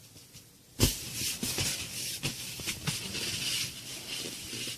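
A kitten's claws scratching and tapping on a rubber balloon as it paws at it. The sound starts suddenly about a second in and keeps up as scratchy rustling broken by sharp clicks.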